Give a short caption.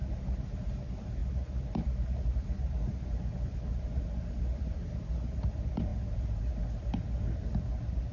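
Apple Pencil tip tapping down on the iPad Pro's glass screen.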